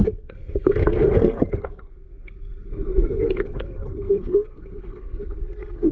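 Muffled water gurgling and bubbling heard from a camera held underwater in shallow sea water, in uneven bursts, as a shrimp net is pushed through the water along the sandy bottom.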